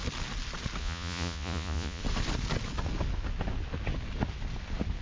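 Rain pelting and strong wind buffeting the thin nylon of a bothy bag, heard from inside: a dense patter of drops and fabric flapping over a heavy wind rumble on the microphone.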